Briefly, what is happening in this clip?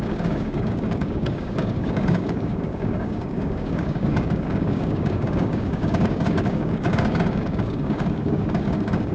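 Fiat Fiorino van driving slowly over an unpaved road of sand and loose stone, heard from inside the cabin: a steady low rumble of engine and tyres, with scattered knocks and rattles from the rough surface.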